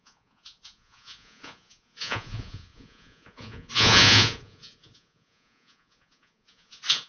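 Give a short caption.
Power drill driving screws into an air handler, in short runs.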